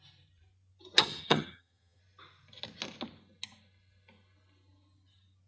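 Two sharp clicks about a second in, then a few lighter clicks and a tick around two and a half seconds in, as a rubber PCV hose is pushed onto a plastic 90-degree fitting and its hose clamp is worked with pliers. A low steady hum lies underneath.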